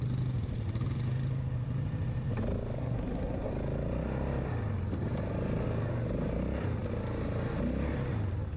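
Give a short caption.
ATV engine running steadily under riding load on a dirt trail, its pitch rising and falling as the throttle changes.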